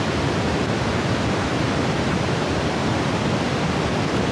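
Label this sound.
tire iron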